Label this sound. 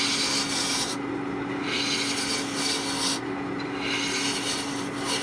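wood lathe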